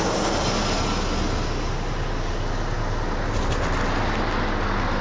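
Steady city street traffic: a continuous low rumble of car engines and tyres.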